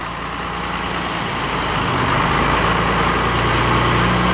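John Deere 2140 tractor's diesel engine running under load, growing steadily louder as the front loader lifts its bucket of rubble up to the skip.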